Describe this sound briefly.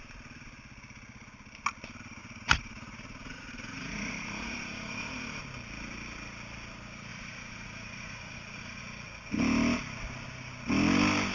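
2008 KTM 450 EXC's single-cylinder four-stroke engine running as the dirt bike is ridden over rough trail, its note rising and falling with the throttle.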